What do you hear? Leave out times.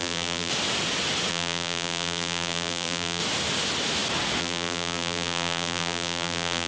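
Steady rushing of a partly frozen waterfall, with water still running under the ice.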